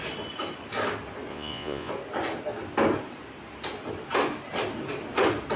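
Irregular sharp clicks and knocks from hands working on a split air conditioner's wall-mounted indoor unit, with a few louder knocks in the second half.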